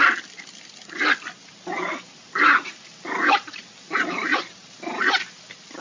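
A dog barking repeatedly, about nine short barks spaced under a second apart, the last one drawn out longer.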